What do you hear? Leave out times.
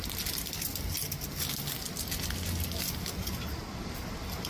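Clear plastic bag crackling in short irregular crinkles as hands squeeze it, packed with damp peat moss, around a branch and tie it off, over a steady low hum.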